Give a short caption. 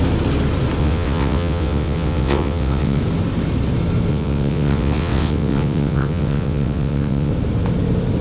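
A heavy diesel truck engine running steadily close by, with wind rumbling on the microphone.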